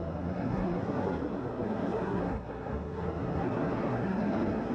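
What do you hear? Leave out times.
City street traffic: vehicle engines running and passing, a steady low hum of motors with road noise and occasional clicks.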